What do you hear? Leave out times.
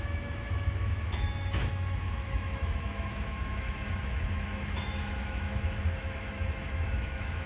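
Osaka Monorail 3000-series car running along the guideway, heard from on board: a steady low rumble from its rubber tyres with several motor whines slowly falling in pitch.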